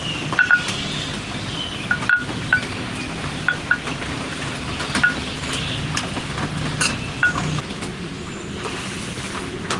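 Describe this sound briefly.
Wooden rolling pin working puri dough on a flat board.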